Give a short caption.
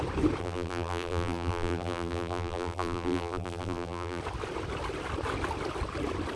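Water splashing and lapping steadily against the hull of a small electric motorboat cruising slowly across choppy water.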